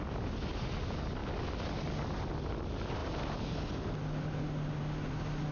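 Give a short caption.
Boat's motor running under way, with heavy wind and water rush.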